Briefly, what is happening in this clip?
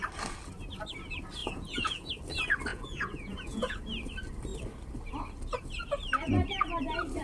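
A flock of young chickens clucking and cheeping as they crowd around to be hand-fed corn, a constant stream of many short, high, overlapping calls.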